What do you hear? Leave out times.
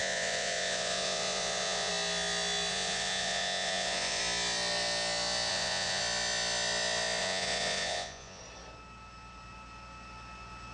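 Abrasive cut-off disc cutting through the gates of metal femoral castings, a loud steady high screeching whine.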